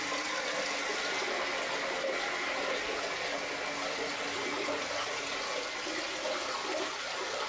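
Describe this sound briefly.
2000 Crane Flormont toilet flushing.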